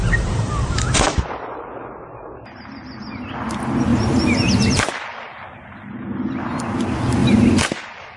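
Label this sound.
revolver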